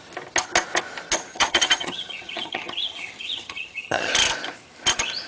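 Sharp, irregular metal clicks and taps of a ratchet with a 15 mm socket being fitted onto a car's oil drain plug, with a quick run of clicks about one and a half seconds in. Bird-like calls, tagged as chicken clucking, sound in the background around the middle.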